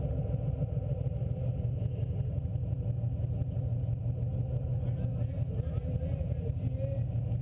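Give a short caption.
A drag-racing car's engine held at high revs for a burnout.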